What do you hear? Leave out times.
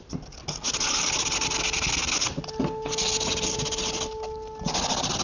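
Hand sanding with a sandpaper-wrapped wooden block rubbed along the edges of veneer edge-banded wood molding strips.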